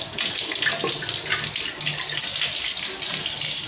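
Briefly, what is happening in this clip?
Water running from a tap into and over a plastic milk bottle as it is filled and rinsed, splashing.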